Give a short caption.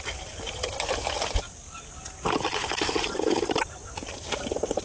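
Wire whisk working through cake batter in a steel bowl.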